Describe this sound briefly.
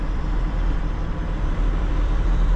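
Tractor-trailer tanker truck's diesel engine and road noise heard inside the cab while driving: a steady drone whose engine note changes a few times.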